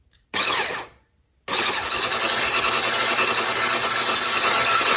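Electric hand blender with a whisk attachment beating eggs and sugar in a stainless steel bowl. It gives a short burst about half a second in, stops, then runs steadily from just under two seconds in.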